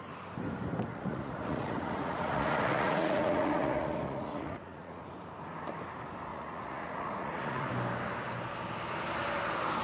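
Road traffic passing close by, engine and tyre noise swelling and fading: one pass loudest about three seconds in, then a second building toward the end as a box truck goes by.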